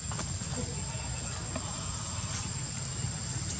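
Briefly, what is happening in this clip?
Insect in the forest canopy trilling on one steady high-pitched note, with a low rumble underneath and a few faint clicks.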